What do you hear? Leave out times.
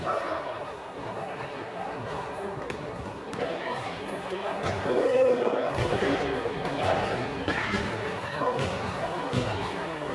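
Juggling balls being caught and thrown, and dropping to bounce on a sports-hall floor: a run of irregular knocks that echo in the large hall, with voices talking in the background.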